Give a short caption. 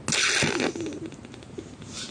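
Small plastic LEGO pieces handled and fitted together.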